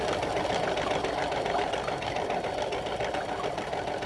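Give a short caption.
Kid Connection toy washing machine running its eco programme: the drum motor whirs steadily.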